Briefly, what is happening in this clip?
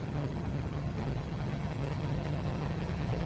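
Empty coal hopper cars of a freight train rolling past, a steady rumble of steel wheels on the rails with the clickety-clack of the wheels crossing rail joints.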